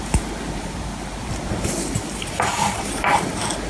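Tweezers clicking and tapping as they are handled: one faint click near the start, then three sharp clicks in the second half, the last the loudest.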